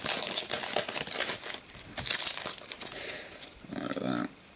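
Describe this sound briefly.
A Pokémon trading card booster pack's wrapper crinkling and tearing as it is torn open.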